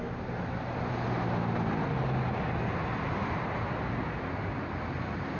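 Street traffic noise with a low engine hum, swelling around one and a half seconds in, under faint voices.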